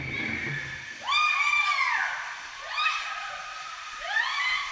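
People whooping and screaming on a water slide: three long, high rising-and-falling whoops about a second and a half apart, over water sloshing down the chute.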